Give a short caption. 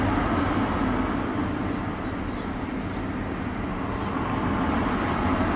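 Street traffic.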